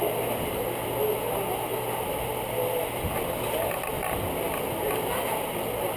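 Muffled, steady rumble and rubbing of a moving camera in a gym hall, with a short cluster of light knocks about four seconds in.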